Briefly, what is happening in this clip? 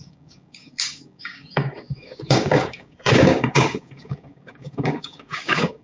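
Hands unboxing trading-card tins: irregular rustling and scraping of cardboard packaging, with clicks and knocks as the metal tins are handled and set down on a glass counter.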